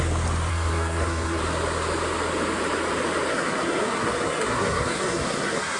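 Mountain river water rushing, a steady even noise. A low steady hum underneath fades away about three and a half seconds in.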